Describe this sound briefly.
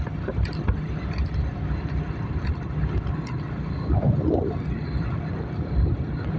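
Steady rumbling ride noise from a bike moving along a rough, broken road, with wind buffeting the microphone and a few short clicks and rattles.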